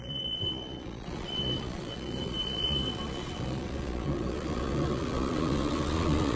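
Three-side sealing bag-making machine running steadily, a dense mechanical noise, with a thin high tone that comes and goes through the first half.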